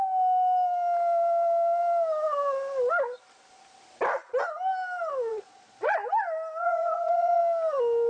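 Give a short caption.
Dutch shepherd–husky mix dog howling in answer to tornado warning sirens: a series of howls, several long ones that slide down in pitch, with shorter sharp calls between. The siren is a faint steady tone underneath.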